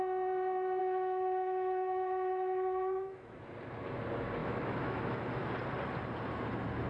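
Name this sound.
train horn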